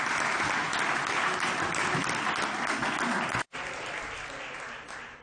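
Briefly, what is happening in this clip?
Audience applauding, with single sharp claps standing out.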